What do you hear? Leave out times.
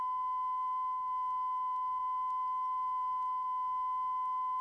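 Steady 1,000 Hz test tone recorded at 100% modulation on the left channel only, played back from a calibration tape on a Sony TC-350 reel-to-reel deck; it is the check that the left speaker is wired to the left channel.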